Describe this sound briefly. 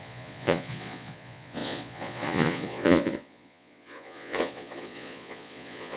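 Kitchenware being handled: a few separate knocks and clatters of dishes and pans over a steady low hiss.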